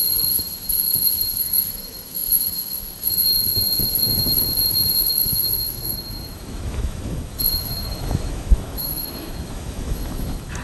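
Altar bell ringing at the elevation of the chalice: a faint, high, steady ring for about seven seconds, then two short rings a second or so apart. A soft knock comes about eight and a half seconds in.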